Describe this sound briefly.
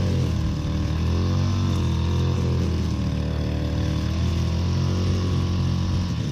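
Petrol string trimmer running steadily, its engine pitch wavering up and down again and again as it cuts through long, overgrown grass.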